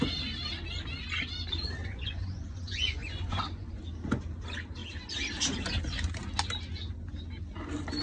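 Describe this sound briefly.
Small cage birds chirping in short bursts and fluttering their wings, with scattered knocks from a hand in a wooden nest box. A steady low hum runs underneath.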